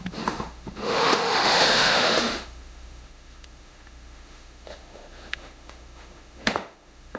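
A hard plastic pistol case dragged across a wooden floor: a few light knocks, then one scraping rush lasting about a second and a half. Near the end come two sharp clicks as its latches are worked.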